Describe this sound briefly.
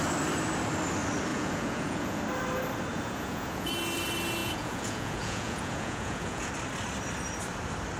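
Dense city street traffic: a steady rumble of engines and tyres, with car horns honking several times.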